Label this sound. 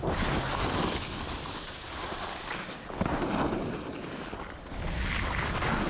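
skis on snow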